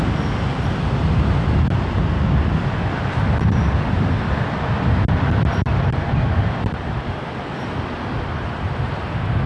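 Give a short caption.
Boeing 787's jet engines running at taxi power, a steady low hum, with small birds chirping in two spells.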